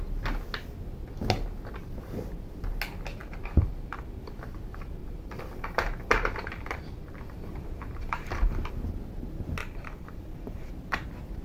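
Irregular light clicks and taps of hard plastic: a toy screwdriver working at the screws of a plastic toy truck and its parts being handled.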